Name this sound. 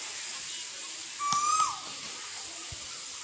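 bird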